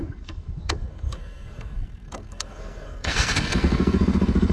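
Bajaj Pulsar RS 200's single-cylinder engine idling through an aftermarket Akrapovic-style exhaust, with a few sharp clicks. About three seconds in, the bike pulls away: the engine note jumps up and keeps rising under throttle, with wind rushing over the microphone.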